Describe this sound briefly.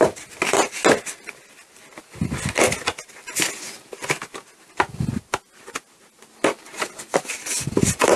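Die-cut cardboard pieces being pressed out of a printed card sheet by hand: irregular short snaps and tearing sounds as the card tabs break, in clusters with brief pauses between.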